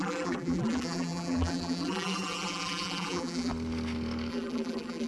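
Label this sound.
model airplane engine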